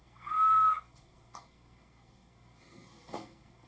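A small whistle blown once: a single breathy note about half a second long, held at one steady pitch.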